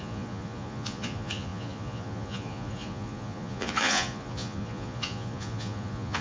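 Small hand tools and parts being handled on a workbench: scattered light clicks and taps, and one louder metallic clatter about three and a half seconds in, over a steady low hum.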